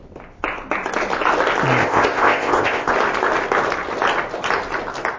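Audience applauding: dense clapping from many hands that starts about half a second in and cuts off abruptly near the end.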